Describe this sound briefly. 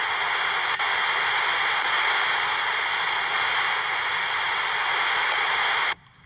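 Portable Sony AM radio hissing with steady static, used as a spirit box.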